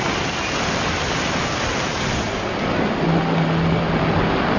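Heavy rain pouring steadily onto a paved street, a dense even hiss. A short low hum rises above it partway through.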